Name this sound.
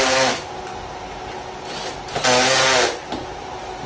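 cordless drill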